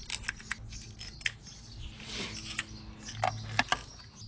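Irregular small metal clicks and clinks as the coil-pack hold-down bolts are dropped into place and started by hand.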